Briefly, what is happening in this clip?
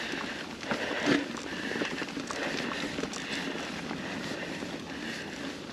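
A mountain bike rolling along a dirt singletrack strewn with dry leaves: a steady rush of tyre and trail noise.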